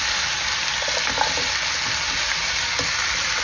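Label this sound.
frying pork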